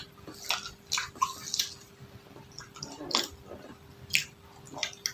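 Soft close-up eating sounds of ice cream taken from a spoon: about nine scattered wet mouth smacks and small clicks.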